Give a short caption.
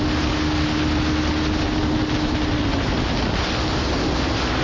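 Motorcycle engine running at speed under heavy wind rush on the microphone.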